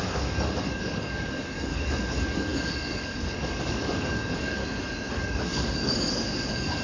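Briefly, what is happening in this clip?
Intermodal container freight train rolling past: a steady rumble of wagons and wheels on the rails.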